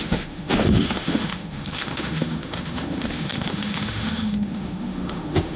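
Paper and cardboard rustling as hands sort through papers and envelopes in a cardboard box, with scattered light clicks and a soft thump about half a second in.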